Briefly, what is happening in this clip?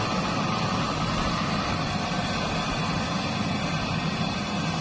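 Rice combine harvester running steadily while cutting and threshing a paddy crop: a dense, even engine and machinery noise.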